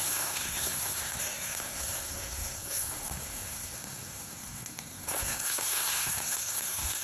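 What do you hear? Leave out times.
Sausages and a slab of meat sizzling on a wire grill over glowing charcoal.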